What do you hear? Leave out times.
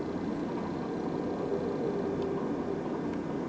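Steady hum and hiss of background noise, like a fan or air-handling unit running, that starts suddenly at a cut and holds level throughout.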